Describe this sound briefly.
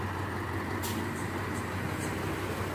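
Diesel truck engines running close by, a steady low drone as a light truck drives past and a dump truck manoeuvres.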